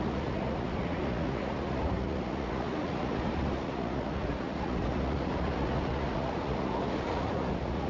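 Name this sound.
ocean waves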